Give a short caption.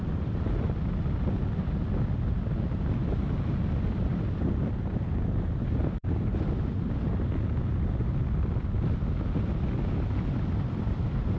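Steady low wind rumble on the microphone of a camera on a moving car, mixed with road noise.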